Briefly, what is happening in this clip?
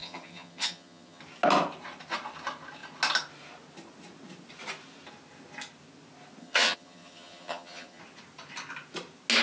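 Screwdriver backing the hinge screws out of a wooden cabinet door: irregular small metallic clicks and ticks, with a few sharper clinks and knocks among them.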